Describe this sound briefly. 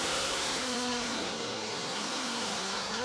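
Dodge Challengers launching hard one after another. The engine pitch climbs and falls back at each gear change, several times in quick succession, with a hiss of spinning tires at each launch.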